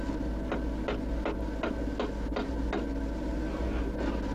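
A carving adze chopping into a wooden mask crest in quick, even blows, about three a second, growing fainter after about three seconds. A steady hum runs underneath.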